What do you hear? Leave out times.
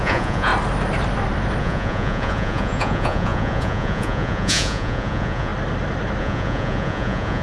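Diesel semi-truck engine idling steadily.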